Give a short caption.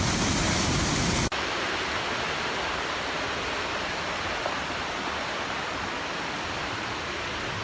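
Waterfall pouring over a rock ledge into a creek: a steady, full rush of water.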